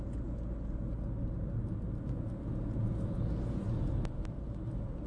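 Steady engine and tyre rumble heard from inside a moving car's cabin, with the whoosh of an oncoming lorry going by about three and a half seconds in, and two sharp clicks just after.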